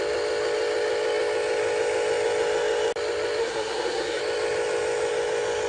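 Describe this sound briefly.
Gravel stones dropped by hand into the metal dump bed of a Huina 1573 RC dump truck, clattering in a string of sharp clicks.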